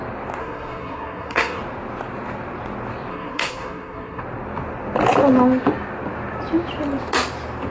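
Slime being kneaded and stretched by hand, with three sharp clicks about two seconds apart, over a steady hiss. A short voice sound comes about four and a half seconds in.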